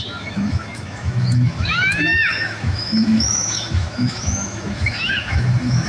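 Birds calling: a few short rising-then-falling calls and some higher chirps, over a faint low murmur of street voices.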